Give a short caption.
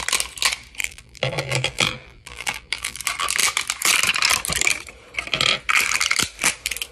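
Clear plastic packaging of a stack of plastic shower curtain rings being handled and picked open by hand: irregular crinkling rustles and sharp plastic clicks.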